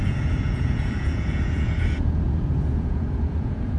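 Steady low rumble inside a car's cabin: engine and road noise. In the last moment a thin, steady high tone starts.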